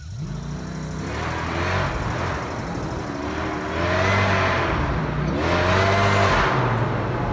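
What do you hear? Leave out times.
Supercharged Hemi V8 of a 1979 Ford F-350 pickup.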